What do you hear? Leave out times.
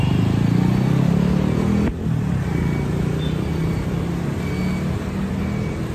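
Engine and road noise of a vehicle riding through city traffic, a steady rumble.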